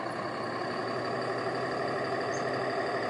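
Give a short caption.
Radio-controlled model bulldozer working a gravel pile, giving a steady engine-like drone.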